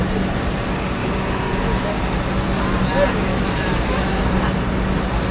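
Electric hair clipper running with a steady buzz as it shaves a head down to stubble, with faint voices in the background.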